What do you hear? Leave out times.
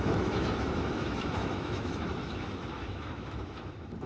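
A load of large rocks sliding out of a tipper truck's raised tray and tumbling onto the ground: a heavy, continuous rumble and clatter that slowly eases off.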